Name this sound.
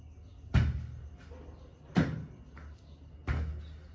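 ball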